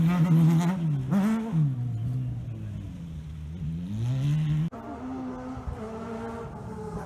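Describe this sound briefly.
Rally cars at full effort on a loose stage, engines revving up and dropping back over and over through gear changes and corners.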